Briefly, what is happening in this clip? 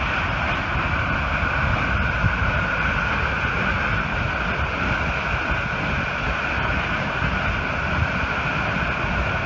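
Water jetting under pressure from the Button Rock Dam outlet and crashing into the St. Vrain River: a steady, loud rush of white water.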